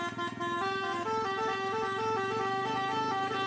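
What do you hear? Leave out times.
Vehicle engines approaching.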